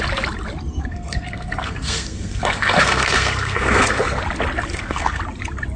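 Water splashing and trickling at the side of a boat in irregular bursts, briefly at the start and most strongly around two and a half to three and a half seconds in.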